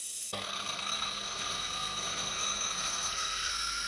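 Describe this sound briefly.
Hiss of cutting coolant spraying as a CNC end mill cuts a steel block, with a couple of short knocks.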